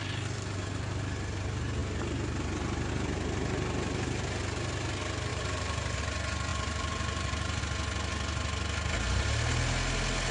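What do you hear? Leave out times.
2005 Kia K2700's 2.7-litre four-cylinder diesel engine idling steadily during an engine test.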